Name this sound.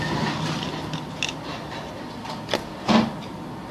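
stirring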